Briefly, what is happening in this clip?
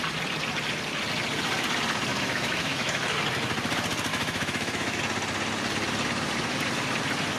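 Hot oil sizzling and crackling steadily in a large iron kadai during deep-frying, over a steady low rumble.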